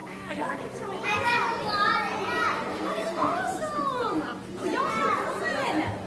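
Young children chattering and calling out, several high voices overlapping, with the hall's reverberation behind them.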